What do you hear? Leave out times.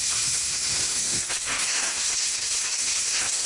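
Steady hiss of compressed air from a blow-gun nozzle blowing through the motorcycle oil strainer's mesh screen to clear the dirt out of it, dipping briefly a few times.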